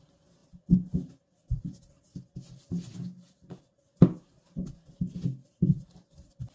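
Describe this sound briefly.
A wooden rolling pin rolls and bumps over dough on a silicone baking mat, and the dough is pressed and patted by hand, giving irregular dull thumps.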